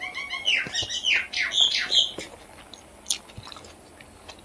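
A bird chirping in a quick run of short squawky calls during the first two and a half seconds, over the soft clicks and smacks of chewing, which carry on more quietly after the calls stop.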